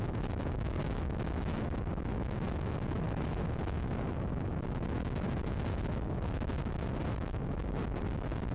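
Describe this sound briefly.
Wind buffeting the microphone: a loud, steady low rumble with a hiss above it, unbroken throughout.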